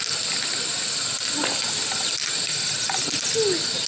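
Pearls clicking against one another and the mussel shell as they are picked out and gathered in a palm: sharp short clicks about once a second, some in quick pairs, over a steady high-pitched background hum.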